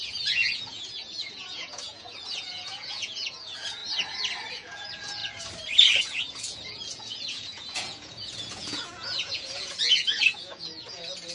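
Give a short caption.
Cockatiels chirping and calling over and over.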